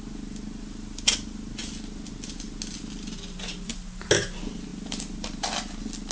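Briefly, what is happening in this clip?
Knife point piercing and slitting the plastic shrink-wrap on a vinyl record sleeve: scattered short clicks and crinkles of the film.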